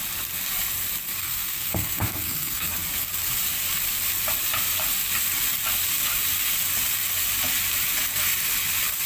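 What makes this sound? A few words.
frying food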